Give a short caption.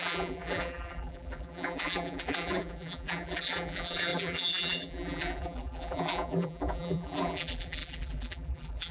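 Steel tie-down chains and chain binders clinking and clanking as they are handled and released on a lowboy trailer deck: irregular metal clinks and knocks.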